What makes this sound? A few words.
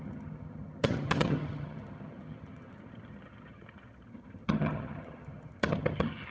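fireworks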